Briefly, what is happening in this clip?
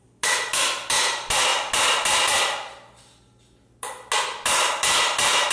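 Plastic-faced mallet tapping the armature of a Bosch GKS 140 circular saw home into its gear housing.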